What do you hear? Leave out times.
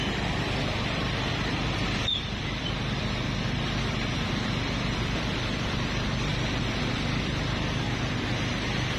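Motorcycle engine running steadily with rushing wind noise while riding at low speed.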